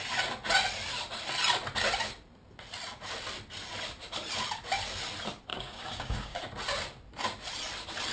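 A hand-held ski edge tuner, set to 88°, drawn again and again along the steel side edge of a K2 Hellbent ski, making repeated rasping strokes as it sharpens the edge.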